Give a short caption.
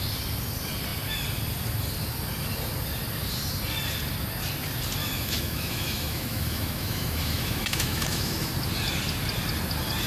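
Outdoor ambience on a forest floor.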